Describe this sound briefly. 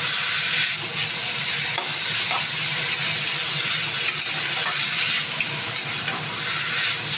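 Fiddlehead fern greens (dheki saag) sizzling as they are stir-fried in a black kadai, with a spatula stirring and scraping against the pan. A steady low hum runs underneath.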